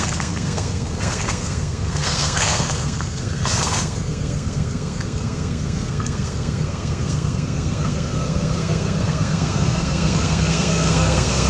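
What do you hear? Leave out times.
Outdoor background noise.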